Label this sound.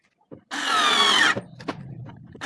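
cordless screwdriver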